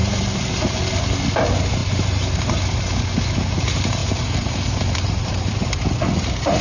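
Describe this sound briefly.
Chicken leg quarters sizzling on a gas grill grate, with a few light clinks of tongs as they are turned.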